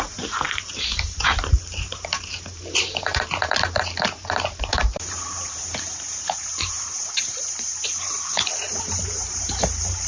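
Crunching footsteps on dry forest leaf litter, with a quick run of crunches about three and a half seconds in. Then, about halfway through, a steady high cicada drone sets in, with a few stray clicks over it.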